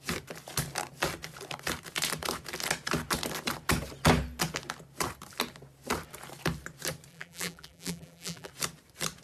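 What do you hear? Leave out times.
Hands crushing and squeezing slime: the thin dried crust of an iceberg slime cracking in rapid crisp crackles, and the slime clicking and popping between the fingers.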